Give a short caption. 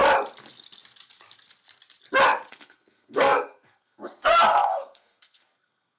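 Beagles barking.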